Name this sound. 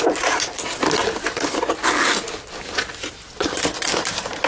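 plastic bag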